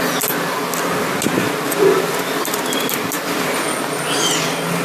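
Scattered small clicks and taps of plastic and metal as an opened CFL bulb's plastic housing and circuit board are handled and worked with needle-nose pliers.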